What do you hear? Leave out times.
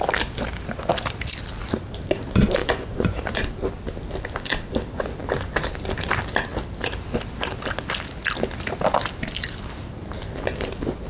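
A person chewing and biting chocolate brownie and chocolate ice cream, with many short, irregular mouth clicks and smacks.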